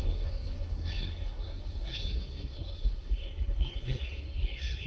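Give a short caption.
Woodland ambience: several small birds chirping and singing in short phrases, scattered throughout, over a steady low rumble.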